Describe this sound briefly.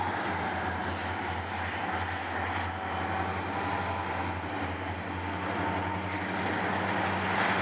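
A pair of EMD SD40-2 diesel switch locomotives running their 16-cylinder two-stroke engines under power as they pull a cut of cars. The sound is a steady, loud engine drone with a higher whine held over it.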